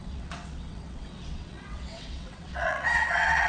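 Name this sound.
animal call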